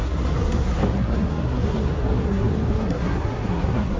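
A boat's engine running steadily at low revs, a constant low hum.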